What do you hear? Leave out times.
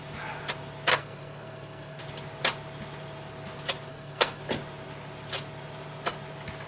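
BMW E39 M5 six-speed manual gear lever, fitted with an E60 short shift lever and weighted knob, being moved through the gates by hand.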